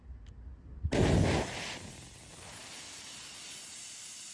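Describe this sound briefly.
Compressed air hissing steadily from a shop air hose clipped onto a truck tyre's inner-tube valve.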